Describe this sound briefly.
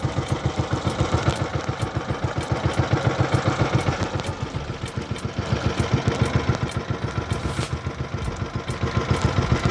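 Small engine of a motorized outrigger boat (bangka) running steadily, with a rapid, even put-put beat.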